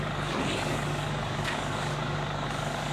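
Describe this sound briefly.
A heavy engine idling steadily.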